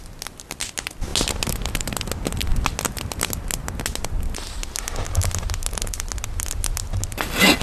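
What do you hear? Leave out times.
Campfire crackling with scattered sharp pops.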